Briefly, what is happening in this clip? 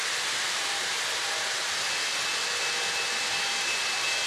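O-gauge three-rail model trains running on the layout: a steady rolling roar of metal wheels on the track, with a thin high whine held throughout.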